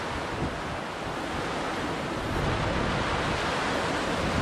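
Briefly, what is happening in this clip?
Ocean surf breaking and washing over a sandstone rock shelf, a steady rushing, with wind buffeting the microphone.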